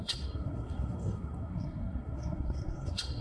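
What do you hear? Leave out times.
Birds at a feeder.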